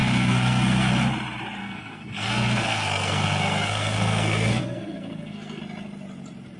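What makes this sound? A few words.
tractor engine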